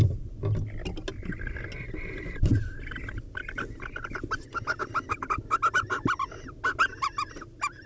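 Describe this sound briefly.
Barn owl pair calling while mating in the nest box.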